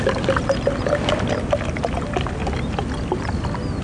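Water being poured from a large plastic water bottle into a smaller plastic bottle, a running trickle broken by many irregular small splashes and clicks as the bottle fills.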